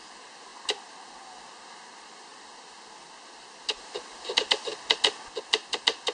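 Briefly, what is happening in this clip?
Irregular sharp clicks and taps, some in quick clusters, over a faint steady hiss.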